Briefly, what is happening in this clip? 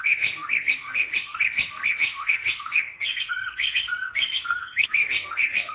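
Sunda laughingthrush (Garrulax palliatus) calling.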